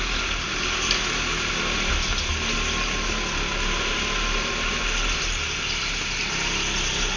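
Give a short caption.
Go-kart engine running under the driver, its pitch rising and falling in slow swells as the kart accelerates out of and slows into corners.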